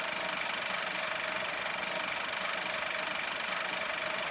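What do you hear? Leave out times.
A steady hissing drone with a few faint held tones on top, unchanging throughout.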